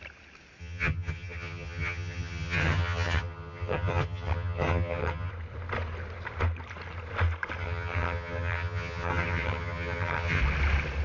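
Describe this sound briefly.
Whitewater rushing and splashing over the bow of a plastic whitewater kayak, heard from a camera mounted on the bow, with repeated sharp splashes as waves break over the deck and a low buffeting rumble.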